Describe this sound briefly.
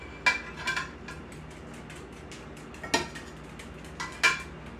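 Metal serving tongs clinking against a glass baking dish while lifting out roasted asparagus: about half a dozen sharp clinks, each with a brief ring, spread through the stretch.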